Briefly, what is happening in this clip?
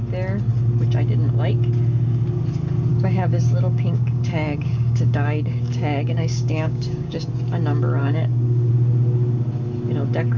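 A loud, steady low hum that runs on unchanged.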